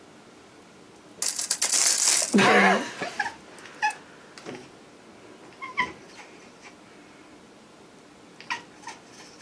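A house cat hisses and gives a short growling yowl about one and a half seconds in, agitated by a tape measure blade held toward it. A few faint clicks and small cat sounds follow.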